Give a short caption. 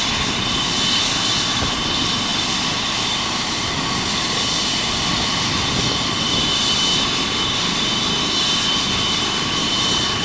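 Eurocopter EC135 air ambulance helicopter running on the ground with its main rotor turning before lift-off: a steady turbine whine with several high tones over the rotor and engine noise, holding level throughout.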